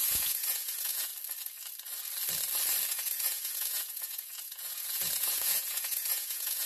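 A tomato hornworm frying in very hot olive oil in a stainless steel skillet: a steady sizzling hiss that swells and eases a few times.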